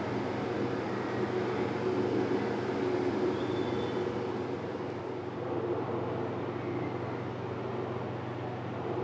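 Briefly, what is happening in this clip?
Steady running noise of H0-scale model trains moving over the layout's track: a constant whirring hum.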